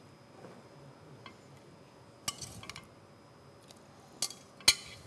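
Metal tongs clinking against a stainless steel cooking pot and serving plate as raw chicken pieces are lowered in: a few sharp clinks about halfway through and near the end.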